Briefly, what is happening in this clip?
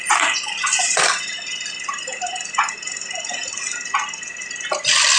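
Black sewing machine stitching a denim jeans seam in short runs.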